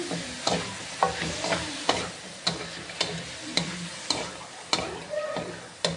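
Shredded cabbage and meat sizzling in a hot metal wok while a wooden spatula stirs and tosses them, knocking sharply against the pan roughly every half second.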